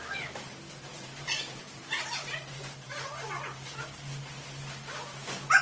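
Pet monkey giving short high-pitched squeaks and cries, several times, over a steady low hum.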